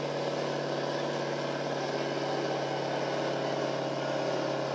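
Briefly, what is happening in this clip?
Square-body Chevrolet pickup's engine idling steadily while hooked to the pulling sled.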